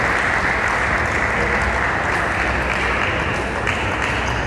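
Audience applauding steadily, the clapping easing a little near the end.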